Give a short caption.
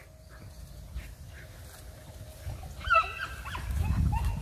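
Petit Basset Griffon Vendéen hounds giving tongue while hunting a rabbit.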